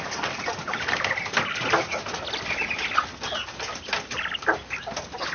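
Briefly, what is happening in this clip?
A cage of White Giant quail making soft, scattered clucking and chirping calls, with light clicks mixed in.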